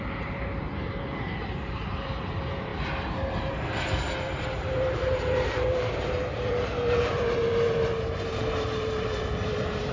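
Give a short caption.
Business jets on landing approach passing low overhead, two in turn: a jet engine whine that slides steadily down in pitch as each one goes by, over a rushing noise that swells as the jet comes closest.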